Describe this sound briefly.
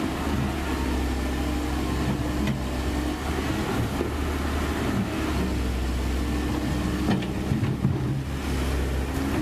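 Komatsu PC130F hydraulic excavator's diesel engine running steadily under working load as the boom and bucket move, its note shifting slightly with the hydraulics, over the rush of river water flowing over a weir.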